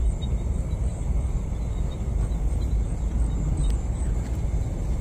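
Field insects chirping in a steady, high, pulsing chorus over a continuous low rumble.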